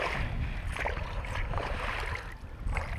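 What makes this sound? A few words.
fish splashing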